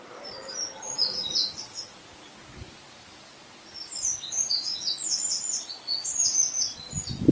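A small bird chirping in short, high twittering phrases: once about a second in, and again more busily from about four seconds. A few faint low thuds come near the end.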